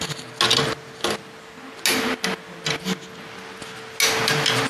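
Light, sharp metallic clicks from a torque wrench on the clutch pressure-plate bolts, coming in small clusters every second or so, as the bolts are torqued in a staggered pattern.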